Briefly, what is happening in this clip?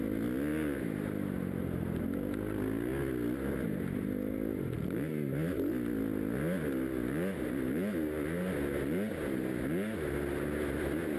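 Motocross dirt bike engine, heard from the rider's helmet, revving up and falling back again and again as the rider opens and closes the throttle and shifts around the track.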